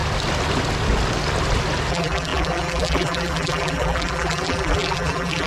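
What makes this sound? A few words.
river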